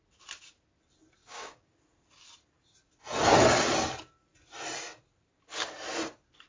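A bread lame's razor blade drawn across risen bread dough, scoring slashes: about seven short scraping strokes, the loudest, about a second long, near the middle.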